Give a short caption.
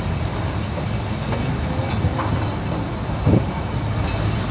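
Matheran narrow-gauge toy train running, heard from aboard a coach.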